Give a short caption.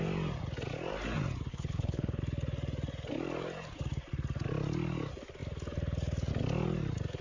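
KTM 300 XC-W TPI's two-stroke single-cylinder engine running at low revs, the throttle blipped so the pitch rises and falls several times while the bike is worked slowly through rough ground.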